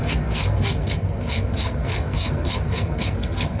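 Kitchen knife blade scraping the skin off a lotus root in quick, even strokes, about four a second.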